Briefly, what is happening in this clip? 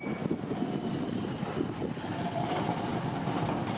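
Trams passing close on a city street: a steady rumble of steel wheels on rail and running gear.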